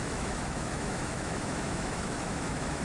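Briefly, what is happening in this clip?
Mountain river rapids rushing and cascading over granite boulders: a steady, loud rush of white water.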